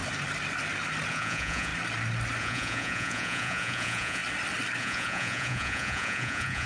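Steady splashing of a small fountain's water jets, with a low hum underneath.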